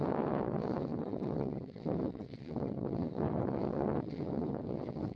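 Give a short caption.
Wind buffeting the microphone.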